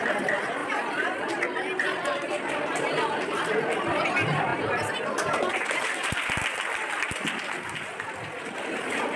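Many people chattering at once in a large hall, a dense murmur of overlapping voices, with a few short low thumps about six and a half seconds in.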